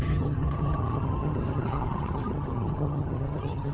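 Wind rumbling on the microphone, an uneven low buffeting, with faint voices in the background.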